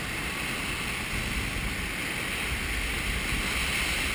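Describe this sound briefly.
Sea surf breaking and washing over coastal rocks: a steady rushing wash that swells and eases, with wind buffeting the microphone.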